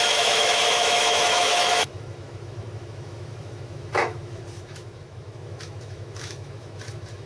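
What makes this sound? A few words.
power tool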